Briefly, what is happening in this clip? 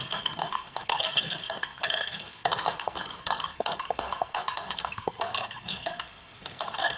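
Soaked jowar grains being spooned from a glass bowl into a stainless-steel mixer-grinder jar.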